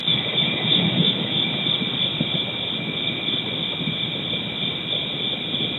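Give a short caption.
Chorus of night insects trilling steadily and faintly, a continuous high-pitched shrilling.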